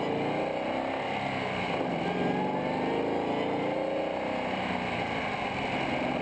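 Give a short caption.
Shelby GT500's supercharged 5.4-litre V8, heard close up in the engine bay, running and being revved several times.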